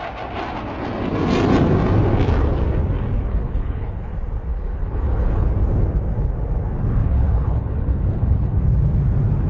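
F/A-18 Hornet jet fighter flying past, its jet roar loudest about one and a half seconds in, then easing into a steady low rumble.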